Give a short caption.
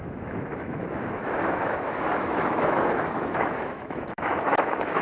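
Wind rushing over a head-mounted camera's microphone together with skis hissing and scraping over snow, swelling and easing in waves as the skier links turns down the slope. A couple of brief knocks stand out about a quarter and half way through.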